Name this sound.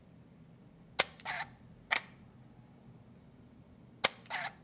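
camera shutter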